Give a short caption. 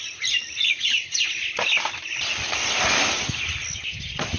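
Birds chirping.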